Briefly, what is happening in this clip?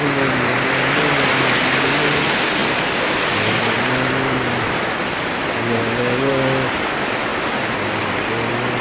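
Steady rushing of a fast, flooded river. Over it, in four stretches, a man hums in a low voice, holding level notes that step up and down like a tune.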